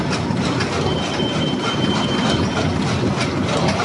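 Die-cutting machine in production running with a steady mechanical clatter and a regular stroke beat of about three a second, along with the conveyor carrying the cut paper blanks away. A thin high whine comes in for a second or two in the middle.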